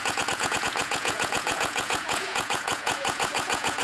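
G&G SSG1 airsoft electric gun firing a sustained rapid string of shots, about ten a second.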